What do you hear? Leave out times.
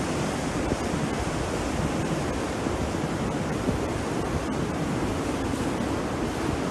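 Rough sea surf breaking and washing onto the shore: a steady, even rush of noise with no pauses.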